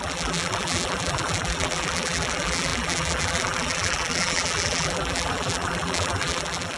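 Waterfall pouring into a rocky pool: a steady rushing hiss that fades in at the start and fades out near the end.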